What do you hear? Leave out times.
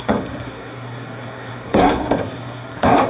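A paintbrush struck against a thickly painted board, four sharp knocks at uneven intervals, breaking up the paint surface.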